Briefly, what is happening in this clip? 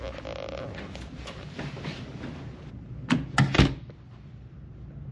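Ship's cabin door with a key-card lock being opened and pulled shut: a few light clicks of the handle.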